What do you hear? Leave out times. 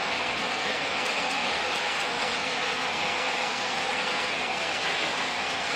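O gauge model trains running on three-rail track: a steady, even noise of wheels and motors.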